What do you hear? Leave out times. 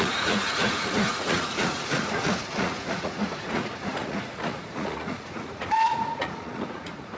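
LSWR S15 4-6-0 No. 506 pulling away with a train.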